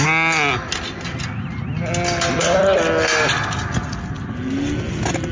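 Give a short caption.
Goat bleating.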